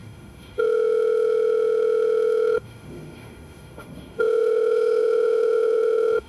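Telephone ringback tone heard through a phone: two long, steady beeps of about two seconds each, separated by a pause of about a second and a half. The call is ringing and going unanswered.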